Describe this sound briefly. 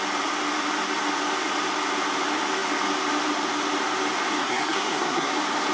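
Breville rapid-boil glass electric kettle of just under 3000 watts heating water toward the boil: a steady rushing hiss that slowly grows louder.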